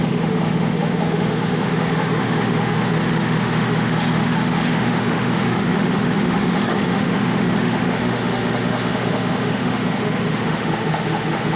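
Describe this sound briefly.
2007 Chevrolet Avalanche V8 with an aftermarket exhaust idling steadily.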